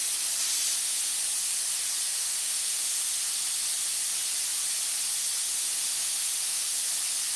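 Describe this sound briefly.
Loud, steady hiss of steam escaping from a standing steam tank locomotive.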